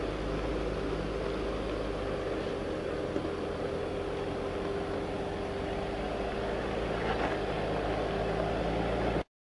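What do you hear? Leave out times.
Mercedes-Benz G-Class engine running at low revs as the SUV crawls over rough off-road ground, its note stepping in pitch a few times with the load.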